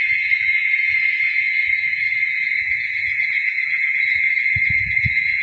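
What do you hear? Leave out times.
Cicadas droning in a loud, unbroken high chorus.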